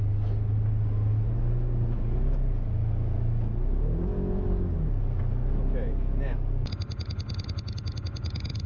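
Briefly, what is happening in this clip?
Polaris Ranger XP 1000 UTV's twin-cylinder engine running under load while crawling through tall brush, its pitch rising and falling.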